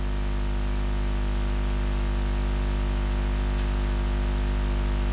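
Steady electrical mains hum with a layer of hiss, picked up in the recording chain. Nothing else sounds.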